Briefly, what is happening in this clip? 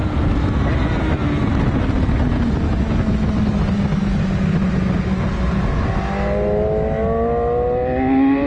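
A 2019 BMW S1000RR's inline-four engine with an Akrapovic exhaust, heard onboard at track speed: its pitch climbs hard under acceleration several times and slides down as the bike slows for corners.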